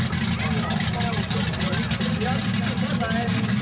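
Mud-bog pickup truck's engine running low and steady, with no revving, under the background talk of a crowd.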